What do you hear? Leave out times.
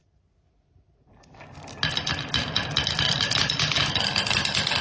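Glass marbles rolling down the wavy groove of a wooden HABA slope and clicking into a red wooden toy truck bed.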